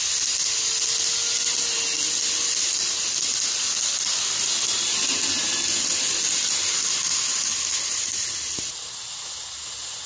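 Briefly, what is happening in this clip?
N-gauge model train running on sectional track: a steady high hiss of small wheels and motor on the rails that swells as the train runs close.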